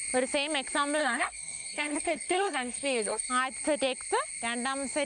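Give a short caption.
A woman lecturing without pause, with a steady high-pitched insect chorus droning underneath.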